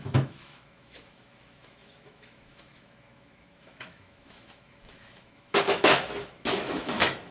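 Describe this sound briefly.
Kitchen clatter: a pot and other cookware being handled and knocked together.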